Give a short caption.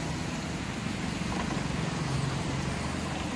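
Road traffic passing.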